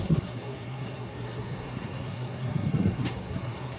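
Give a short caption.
Knocks from work on a sheet-metal air duct during removal of a volume damper.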